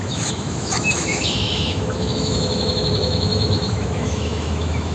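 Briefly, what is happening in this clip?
Birds chirping and trilling on and off.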